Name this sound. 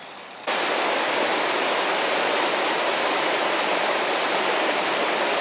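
stream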